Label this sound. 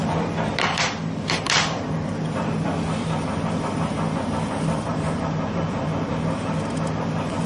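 hairbrush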